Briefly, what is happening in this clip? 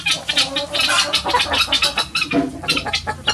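A flock of brown laying hens clucking.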